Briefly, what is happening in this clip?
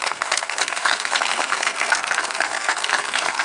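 Crowd applauding steadily: many hands clapping together without a break.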